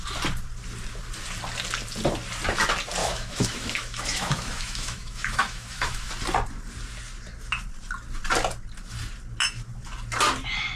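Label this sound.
clinking objects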